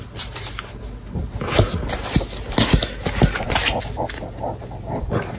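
A foil Pokémon trading-card booster pack being handled and opened by hand: scattered light crinkles and clicks of the wrapper.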